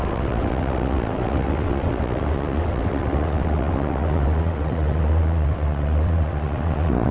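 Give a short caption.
Steady cabin noise inside a Boeing 777-300ER: an even rush of engine and air noise with a strong low hum.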